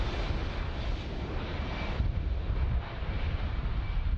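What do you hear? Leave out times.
Boeing 727's three JT8D turbofan jet engines on landing approach.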